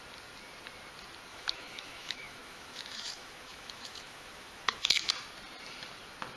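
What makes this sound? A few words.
plastic packaging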